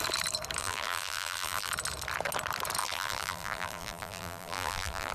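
Dry pellet bait shaken out of a plastic jug, pattering and clicking onto a metal tube trap and the snow around it in a quick run of small hits that thins out about three seconds in.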